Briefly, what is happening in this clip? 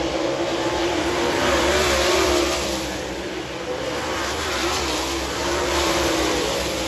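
A field of dirt late model race cars' V8 engines running hard at racing speed, their wavering notes layered together.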